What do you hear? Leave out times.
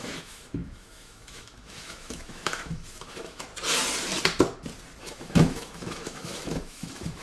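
Handling sounds as a cardboard case is opened and shrink-wrapped card boxes are lifted out and stacked on a table.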